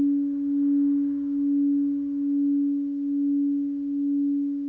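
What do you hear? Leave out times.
An 8-inch Alchemy crystal singing bowl tuned to C# is played with a wand circled around its rim, giving one steady low hum with a faint overtone an octave above.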